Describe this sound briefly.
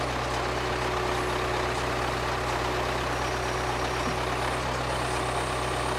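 Scania R500 V8 diesel with straight-up exhaust stacks running steadily at low revs as the truck creeps forward and turns.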